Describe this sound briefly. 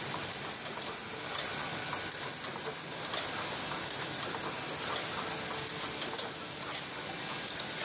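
Waite & Saville steel-engraving printing press running: a steady, dense mechanical clatter of the press and its sheet feed, with a faint hum underneath.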